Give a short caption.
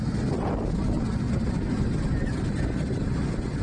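A fishing boat's engine running steadily at cruising speed, mixed with the rush of water from the wake and hull.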